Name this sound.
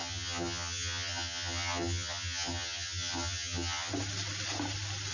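frying pan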